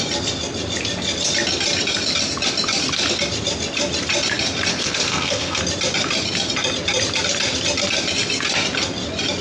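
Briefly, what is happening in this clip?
Wire whisk beating eggs in a stainless steel bowl: a steady, fast clatter of the wires against the metal while warm cream is drizzled in to temper the eggs.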